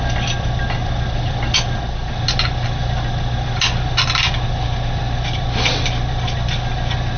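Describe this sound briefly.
Scattered sharp metallic clicks and clinks of hand work on a motorcycle's electric drive motor as the drive sprocket and chain are fitted, over a steady low hum.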